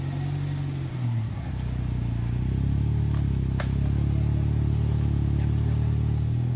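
Off-road 4x4's engine pulling under load through mud. The revs climb about a second in, hold high, then ease off near the end.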